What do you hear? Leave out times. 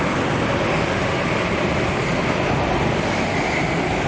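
Several racing go-karts' engines running together at speed in an indoor hall, a steady dense drone with faint engine pitches rising and falling as the karts speed up and slow.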